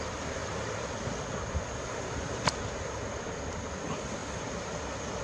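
Steady rushing of river water over rapids, with one sharp click about two and a half seconds in.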